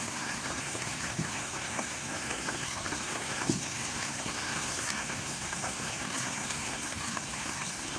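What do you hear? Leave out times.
Chicken pieces deep-frying in a pot of hot oil: a steady sizzle and bubbling, dotted with fine crackles.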